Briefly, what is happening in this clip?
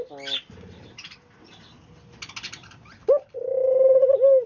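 Ringneck doves cooing.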